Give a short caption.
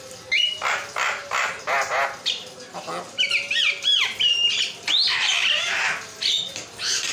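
Javan myna singing a long, varied chatter: runs of rising whistled notes, rapid clusters of notes, a series of clicks, and harsh squawky calls.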